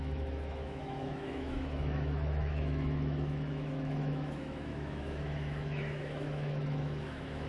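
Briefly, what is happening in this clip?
Downtown street ambience: a steady low hum of vehicle engines that swells and fades, with people's voices now and then.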